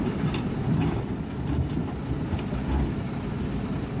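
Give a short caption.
A SANY 335 hydraulic excavator's diesel engine working under load while it digs and loads a dump truck.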